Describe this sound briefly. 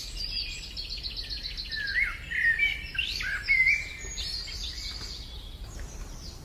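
Songbirds chirping and singing, with two rapid trills among the calls, over a steady low rumble.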